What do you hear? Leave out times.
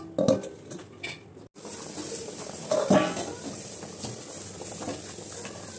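A metal spoon clinking and scraping against a steel kadhai of egg curry, with a steel lid clattering and ringing briefly.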